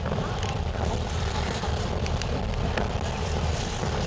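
Steady low rumble of a boat's engine mixed with wind buffeting the microphone.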